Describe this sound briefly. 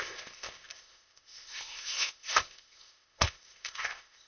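Repeated chopping with a blade.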